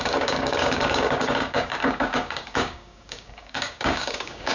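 Plastic Play-Doh Perfect Pop Maker press creaking and clicking rapidly for about two seconds as its top button is pushed down, squeezing dough into the mold. This is followed by about six separate sharp plastic clicks as the mold halves are opened and the pop is pulled out.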